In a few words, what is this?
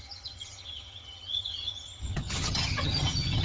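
cement mixer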